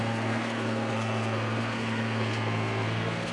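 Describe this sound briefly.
John Deere 8100 tractor's six-cylinder diesel running steadily under load, heard from inside the cab while pulling a disk ripper through the ground.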